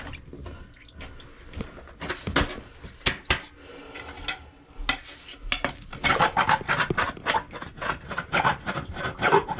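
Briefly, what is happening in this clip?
A metal rod scraping and knocking inside a rusted cast-iron drain pipe, with many sharp clicks and scrapes as debris is fished out.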